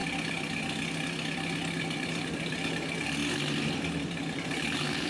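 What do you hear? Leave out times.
Engine of a 1930s classic car idling steadily.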